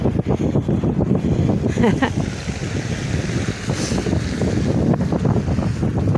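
Wind buffeting a phone's microphone outdoors, a continuous, uneven low rumble.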